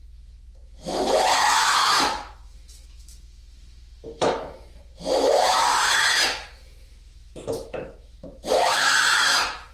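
Hand plane cutting a chamfer along the edge of a wooden vise jaw: three long strokes, each about a second and a half, the blade shaving the wood. A few short knocks come between the strokes.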